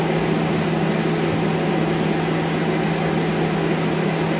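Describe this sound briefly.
Air scrubber's fan running with a steady hum, with faint crinkles of plastic sheeting being pushed into a trash bag now and then.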